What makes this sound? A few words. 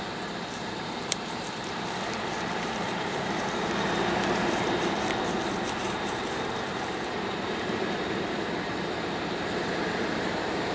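engine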